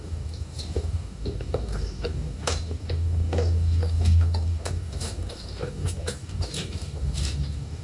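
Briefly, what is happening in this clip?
Close-miked eating of chicken liver curry with rice and fried egg, taken by hand.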